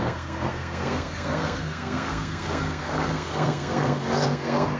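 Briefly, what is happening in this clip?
A car engine revving up and falling back over and over as a car spins donuts on wet pavement, with several short bursts of hiss.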